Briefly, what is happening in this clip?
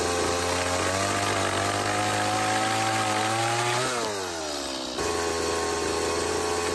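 A small songbird singing three short phrases of quick, repeated down-slurred notes, with a few light knocks between them.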